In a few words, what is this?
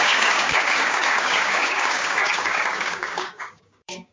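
audience applause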